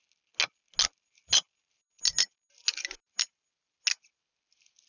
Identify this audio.
Sound effects > Other mechanisms, engines, machines
Glass Shards Moving
The sound of small glass plates and shards moving around. Made by taking the glass plates off of several small lanterns and moving them around. Could be useful for a character digging through glass, petrification, freezing sounds, or any variety of foley for spells.
sharp, window, movement, cracked, glass, shards, icy, ice, shard, freezing, frozen, pane, broken, dropped, petrification, shattered, petrify, statue